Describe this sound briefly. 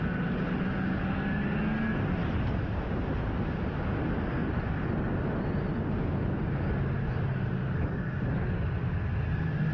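Ski-Doo snowmobile engine running at trail speed, its pitch rising and falling as the throttle changes, with a steady rush of noise over it.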